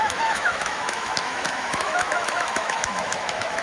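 Theatre audience laughing, with scattered handclaps through the crowd noise; the laughter slowly dies down.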